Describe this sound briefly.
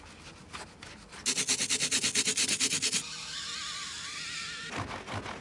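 Car-detailing scrubbing: brushes working over seat upholstery and a foamed radiator grille in quick rhythmic strokes, a few of them loud.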